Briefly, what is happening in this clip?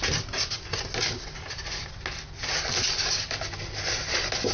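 White cardstock being bent and creased by hand along a curved fold: uneven rustling and scraping of the paper, with scattered light clicks and taps.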